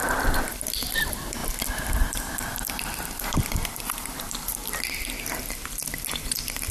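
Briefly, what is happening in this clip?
Close, wet ASMR mouth sounds into a handheld recorder's microphones: a steady scatter of sharp clicks and smacks, with a few soft breathy stretches.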